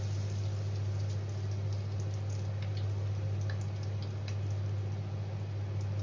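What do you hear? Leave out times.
Breaded potato balls deep-frying in a pan of hot oil: steady bubbling and crackling with scattered small pops over a steady low hum.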